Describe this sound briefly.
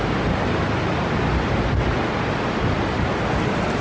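A steady, even rushing noise with no clear pitch.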